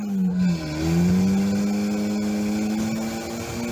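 Turbocharged Mazda Miata B6 1.6 L four-cylinder engine accelerating hard, heard from inside the cabin. The revs drop at a gear change about half a second in, climb steadily again, and drop once more at the very end.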